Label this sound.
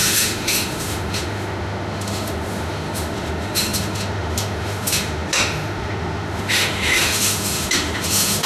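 pet dryer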